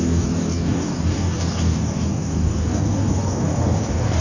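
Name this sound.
vehicle engine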